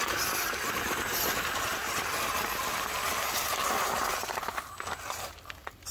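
Axial Capra 4WS RC rock crawler's electric motor and geared drivetrain whirring as it crawls over rock, with tyres scrabbling on gravel; the whir stops about four seconds in, leaving faint scattered clicks and crunches.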